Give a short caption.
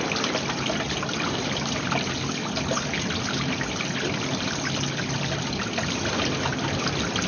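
Small stepped stone waterfall trickling and splashing steadily into a garden koi pond.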